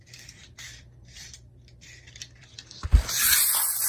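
Tin wind-up soldier toy being wound by its key: a repeated rasping stroke, about two to three a second. About two and a half seconds in there is a thump, followed by a loud steady hiss.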